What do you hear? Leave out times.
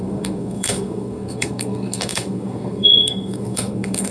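Clear adhesive tape and paper cutouts being handled and pressed down on a wooden table: scattered crinkles and sharp clicks.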